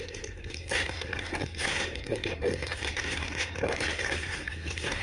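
Scissors cutting open a mailed package, with faint crinkling and rustling of the packaging and irregular short snips and clicks.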